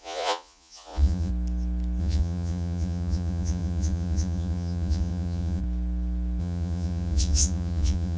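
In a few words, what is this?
electrical hum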